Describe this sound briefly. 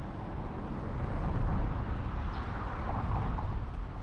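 A car passing.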